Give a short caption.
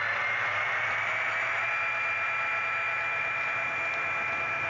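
Model diesel-outline train running past on the track.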